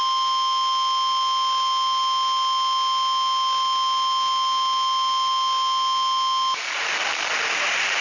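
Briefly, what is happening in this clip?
NOAA Weather Radio alert coming over the air.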